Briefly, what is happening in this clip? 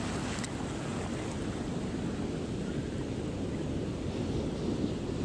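Ocean surf breaking and washing up the beach in a steady rush.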